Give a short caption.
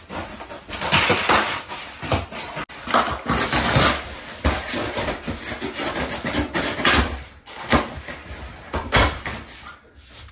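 Unpacking and handling flat-pack bed-frame parts and their cardboard box: irregular knocks of panels and wood.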